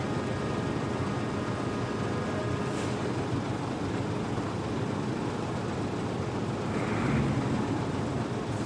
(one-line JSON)
{"title": "Boulogne-sur-Mer, Quai de l'Europe - BsM, Quai de l'Europe", "date": "2009-04-15 21:06:00", "description": "Unloading a cargo vessel. Zoom H2.", "latitude": "50.73", "longitude": "1.57", "altitude": "4", "timezone": "Europe/Berlin"}